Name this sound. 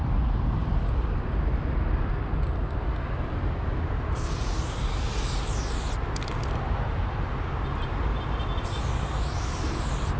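spray can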